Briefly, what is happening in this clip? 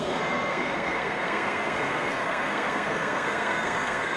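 1/14-scale radio-controlled model trucks and construction machines running: a steady mechanical noise with thin whining tones that shift in pitch.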